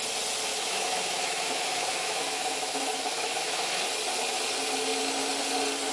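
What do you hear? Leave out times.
Cordless drill spinning a core bit that grinds a round hole into granite.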